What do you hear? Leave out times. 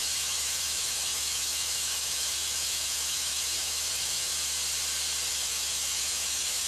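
Compressed-air-powered, explosion-proof Spillmaster 200 vacuum (120 cfm) running flat out, a loud, steady rushing hiss with a faint low hum underneath, as its hose sucks up barley grass powder.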